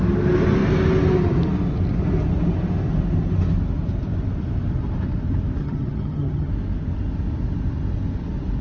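A car running with a steady low rumble, which changes abruptly about eight and a half seconds in.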